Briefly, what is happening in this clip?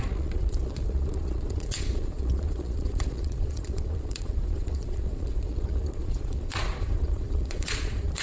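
Campfire burning.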